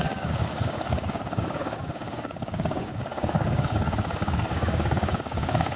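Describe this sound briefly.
Sikorsky S-70 Firehawk helicopter lifting off and climbing away overhead.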